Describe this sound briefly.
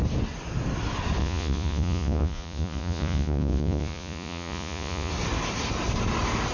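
Oxy-acetylene torch with a rosebud tip burning with a steady, loud hiss as it heats the brazed copper line joints of an old compressor to unsweat them.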